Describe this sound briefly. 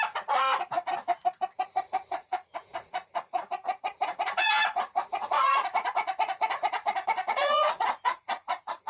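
A flock of chickens clucking.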